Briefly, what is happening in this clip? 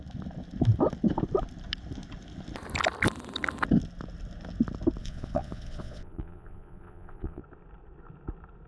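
Water sloshing and gurgling as heard underwater, with scattered clicks and knocks.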